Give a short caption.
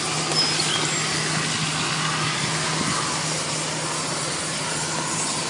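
Outdoor ambience: a steady low hum under a light background hiss.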